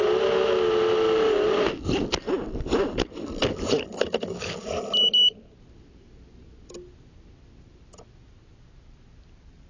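FPV quadcopter's motors whining steadily, then about one and a half seconds in it crashes: propellers chopping into grass and the frame tumbling in a burst of hits and scrapes for a few seconds. The motors then cut out suddenly, leaving a low hiss with a few faint ticks.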